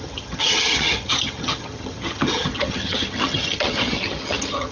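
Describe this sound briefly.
A person eating pho noodles.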